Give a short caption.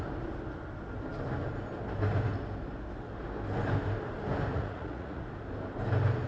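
A freight train of multilevel autorack cars rolling past close by.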